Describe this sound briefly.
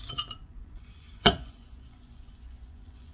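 Glass jars clinking against a glass bowl as chia seeds and almonds are tipped into yogurt: a handful of light clinks.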